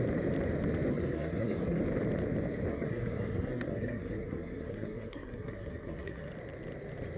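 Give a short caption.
Loud, steady rush of wind over the microphone mixed with road noise from a moving vehicle, with a faint steady high whine.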